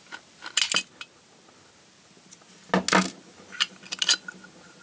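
Small metallic clicks and clinks from hand disassembly of an LED floodlight, as a screw comes out of its reflector and the reflector is worked loose from the metal housing. One click about a second in, a louder clatter near three seconds, then a few light clicks.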